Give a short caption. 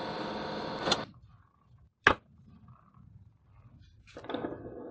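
A hammer striking a steel rod on a steel bench, a few quick blows.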